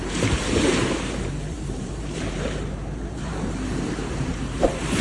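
Small sea waves washing in at the shoreline, swelling three times, with wind buffeting the microphone.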